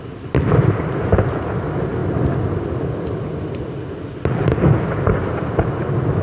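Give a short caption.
Aerial fireworks shells bursting, heard from a distance.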